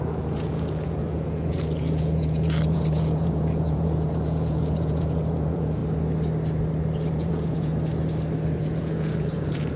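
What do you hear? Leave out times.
An engine running steadily with a low, even hum, with a few faint clicks over it.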